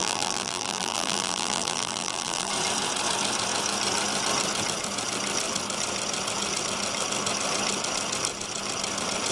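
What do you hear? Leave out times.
Homemade brass-and-steel single-cylinder model steam engine running steadily on steam from its small boiler, with a rapid, even chuffing and steam hiss, running really good after fine tuning.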